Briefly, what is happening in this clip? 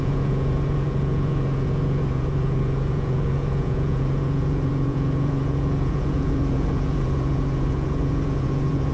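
Helicopter running steadily: a loud, even drone of engine and rotor with a strong low hum that does not change.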